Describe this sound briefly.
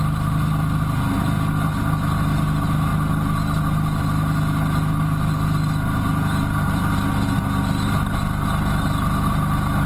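Motorcycle engine running at steady revs on the move, heard from the bike itself.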